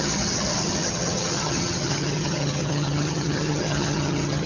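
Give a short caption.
Automatic spray painting line running: a steady machine hum from the conveyor and booth equipment.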